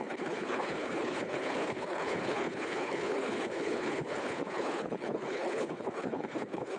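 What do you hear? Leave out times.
Steady rush of a passenger train running at speed: wind noise on the microphone over the rumble of wheels on rail, with short clicks scattered throughout.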